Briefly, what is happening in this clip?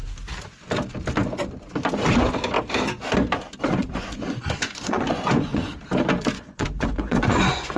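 Irregular knocks, clunks and scrapes as a Santon Aqualine electric water heater is worked loose and lifted off its wall bracket, its metal and plastic casing knocking against the fittings.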